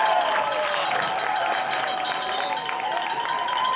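Spectators yelling at a lacrosse game, several voices holding long drawn-out shouts over crowd noise, with short clicks.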